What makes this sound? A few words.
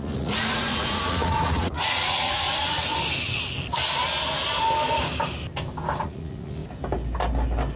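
electric screwdriver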